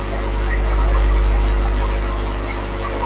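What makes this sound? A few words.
electrical hum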